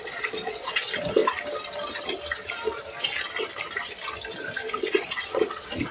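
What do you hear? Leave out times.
Water running steadily from an open garden tap into a bucket, with repeated scrapes and knocks of a hoe and trowel working wet cement mortar.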